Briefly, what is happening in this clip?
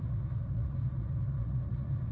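Steady low rumble of engine and road noise inside a vehicle's cabin driving at highway speed.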